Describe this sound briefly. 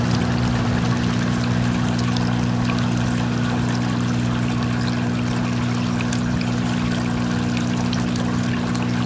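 Steady running water, like a gentle trickle or pour, over a low even hum.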